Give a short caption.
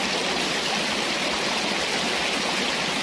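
Rocky jungle stream and small cascades, water rushing steadily over stones.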